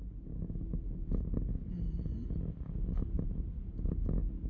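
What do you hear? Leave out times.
Steady low rumble of a car driving on a snow-covered road, heard from inside the cabin: tyre and engine noise, with a few light knocks along the way.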